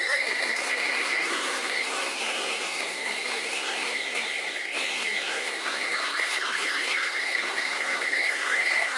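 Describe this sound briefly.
Two electric RC monster trucks, a Traxxas Summit and an E6 Trooper II, whining at full throttle as they strain against each other on a tow rope. The high motor-and-gear whine wavers up and down in pitch as their wheels spin in the dirt.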